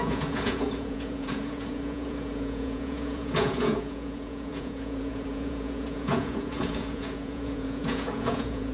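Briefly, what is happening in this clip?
Caterpillar excavator's diesel engine running steadily under work.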